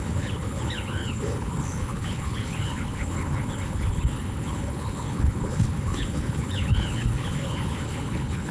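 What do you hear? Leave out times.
Outdoor natural ambience.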